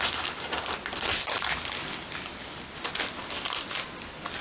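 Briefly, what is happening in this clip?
Thin clear plastic snack bags and packets crinkling in irregular bursts as they are handled, filled with nuts and twisted shut.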